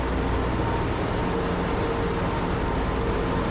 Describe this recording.
Gravamos dentro de um vagão da estação da sé, próximo ao horário de pico.